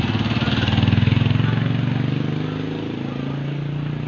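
A motor vehicle passing close by on the road, its engine swelling to a peak about a second in, then fading.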